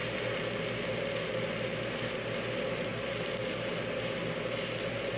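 Shielded metal arc (stick) welding with a 3/16-inch 7018 low-hydrogen electrode: a steady, even crackle and hiss from the burning arc as the second pass of a fillet weld is laid. The fume extractor hums steadily underneath.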